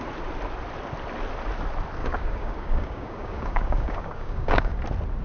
a very quick visit with the pecos river.
zoomh4npro